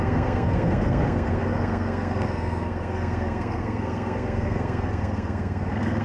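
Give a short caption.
ATV (four-wheeler) engine running steadily under a rider as it travels along a trail.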